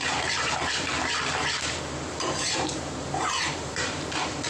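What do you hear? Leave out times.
A spoon stirring tempering spices (mustard seeds, cumin, urad and chana dal) frying in oil in a kadai, scraping against the pan in irregular strokes with a few clicks.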